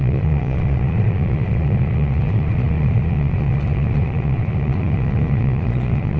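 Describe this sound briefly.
Meitetsu 1200 series electric train running at speed, heard from inside the carriage.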